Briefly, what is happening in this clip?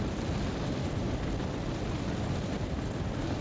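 Steady, loud low rumble of a moving vehicle's road and wind noise, with wind buffeting the microphone.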